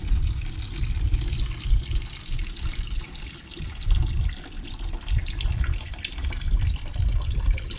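Old green coolant pouring in a thin stream from the Benelli TRK 502X's radiator drain hole into a plastic bucket, over a low, uneven rumble.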